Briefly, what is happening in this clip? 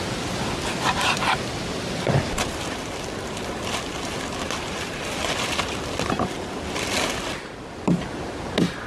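Meat cleaver chopping lamb on a wooden log.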